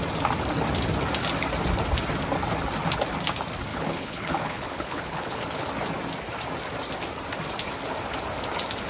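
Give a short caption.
Steady rain falling during a thunderstorm.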